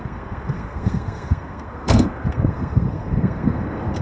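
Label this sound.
car tailgate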